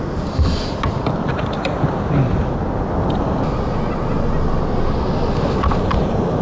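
Steady wind and water noise around a plastic sit-on-top kayak at sea, with a few sharp knocks of gear being handled against the hull: three in the first two seconds and one more near the end.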